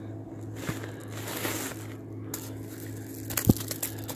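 A small perch flapping on a shingle beach as it is handled, the pebbles crunching and clicking under it. There are a few sharper clacks of stone near the end.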